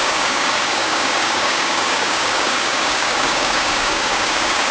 五峰旗瀑布, Jiaoxi Township, Yilan County - Waterfall
Waterfalls and rivers
Zoom H2n MS+ XY
7 December 2016, 10:48